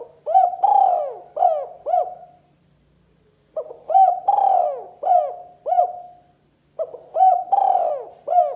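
Spotted dove cooing: three phrases of four or five coos each, with short pauses between the phrases.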